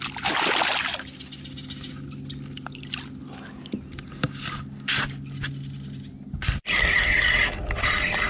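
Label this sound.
fish splashing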